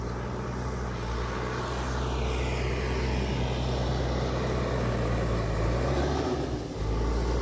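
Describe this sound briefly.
A motor vehicle's engine running steadily.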